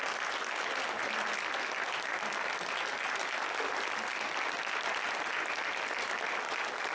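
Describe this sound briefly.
Audience applauding: a brief hush.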